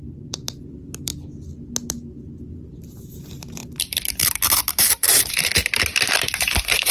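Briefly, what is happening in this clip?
Plastic wrapping and seal strip of an L.O.L. Surprise toy ball being peeled and torn open: two long stretches of loud crackly tearing.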